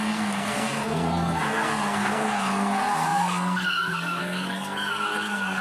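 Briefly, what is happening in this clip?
Toyota 86-platform coupe's flat-four engine revving up and down again and again as the rear tyres spin and skid through donuts, with constant tyre squeal.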